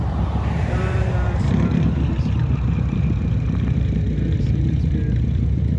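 A 2007 BMW 335i's twin-turbo inline-six with an aftermarket downpipe and street exhaust, running at low speed with a steady low drone and road noise.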